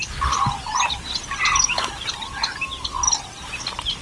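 Birds chirping and calling all around, many short high calls overlapping, with light splashes of water as vegetables are swished by hand in a tub.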